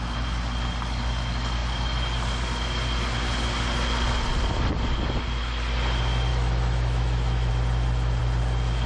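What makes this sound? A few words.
heat pump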